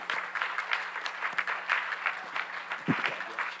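Congregation applauding, faint and scattered, over a steady low hum.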